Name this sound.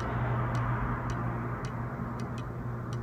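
ticking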